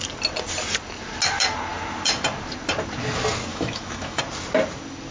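Metal fork clinking and scraping on a plate while eating rice: a handful of separate sharp clinks with a short scrape between them.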